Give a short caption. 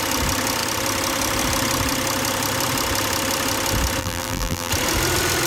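Toyota Camry's 3.0 L 1MZ-FE V6 idling warm with its engine coolant temperature sensor unplugged, so the engine runs rich and the idle is slightly erratic, though not badly.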